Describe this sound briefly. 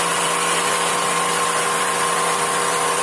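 Corded jigsaw running and cutting into a wooden board, a steady motor whine with the rasp of the blade.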